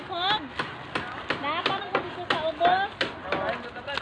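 Sharp knocks, roughly three a second at an uneven pace, over people talking.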